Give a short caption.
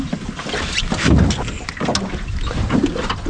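Irregular knocks, clicks and scrapes on an aluminium boat hull as a crab drop-net rope is hauled in by hand over the side, over a low rumble of wind and water.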